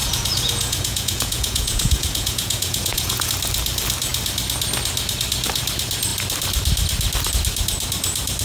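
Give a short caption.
A fast, even ticking over a faint low hum, with a couple of isolated knocks.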